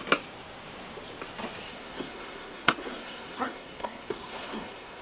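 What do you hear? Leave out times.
Scattered light knocks and clicks.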